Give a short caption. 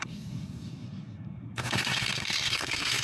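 Scissors snip through the top of a plastic candy bag with crinkling clicks.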